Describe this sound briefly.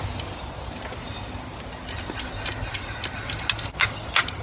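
Hand-tool work.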